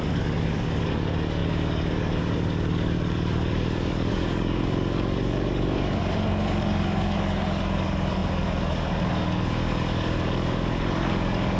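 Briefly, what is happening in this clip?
Harley-Davidson Sportster 1200 Custom's air-cooled V-twin engine running under way at a steady cruise.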